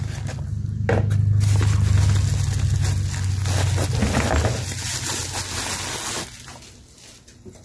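Plastic packaging crinkling and rustling as it is handled and pulled off the contents of a zippered case, with a sharp crackle about a second in; the rustling stops about six and a half seconds in.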